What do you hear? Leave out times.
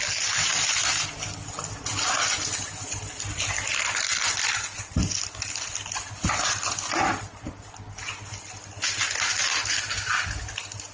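Plastic packaging film crinkling and rustling in irregular bursts as it is pulled by hand off a wrapped tripod stand.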